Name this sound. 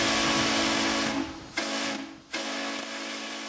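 steam locomotive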